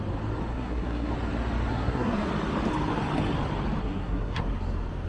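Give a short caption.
A car driving slowly past on a narrow street.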